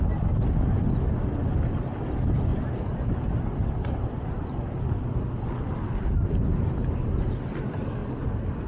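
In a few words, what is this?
wind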